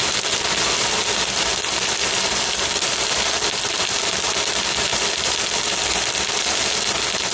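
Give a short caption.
Whole fish sizzling and spitting as they grill on aluminium foil in a metal pan.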